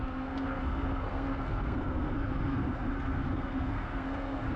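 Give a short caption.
Mountain bike rolling at a steady pace on asphalt: wind rumble on the camera microphone over a steady hum from the knobby tyres.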